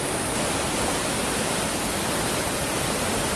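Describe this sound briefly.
Steady rush of a waterfall, an even roar of falling water with no change in level.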